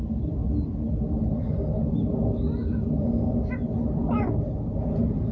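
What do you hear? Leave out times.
Young female cat in heat calling.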